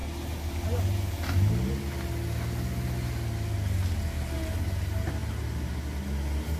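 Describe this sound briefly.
CAT 307 amphibious excavator's diesel engine running steadily with a low hum.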